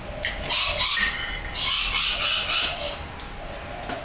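A flock of birds calling: a run of short, harsh calls over about two and a half seconds, faint.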